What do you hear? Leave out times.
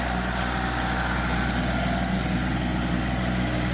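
Kubota three-cylinder diesel engine of a compact loader tractor running steadily.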